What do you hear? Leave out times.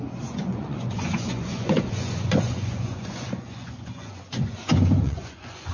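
Handling noise from a phone camera being carried and moved about.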